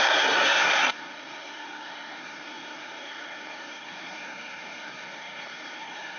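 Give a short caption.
Handheld heat gun blowing steadily, heating wet paint on a tray.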